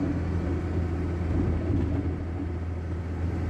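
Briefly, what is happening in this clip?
A truck's diesel engine running under way, a steady low drone heard from inside the cab.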